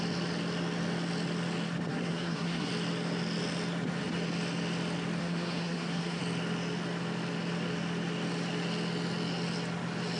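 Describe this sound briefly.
1992 Toyota Camry's 3.0-litre V6 (3VZ-FE) idling steadily under the open hood, with no revving.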